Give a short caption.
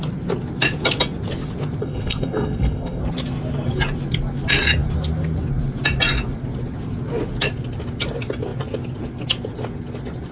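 A person eating close to the microphone: chewing, with scattered small clicks of a metal spoon and fork against a plate and plastic food tubs, over a low steady hum.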